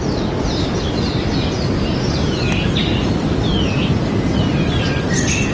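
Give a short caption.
Small birds giving many short, high chirps, mostly quick falling notes in irregular runs, over a steady low background rumble of outdoor noise.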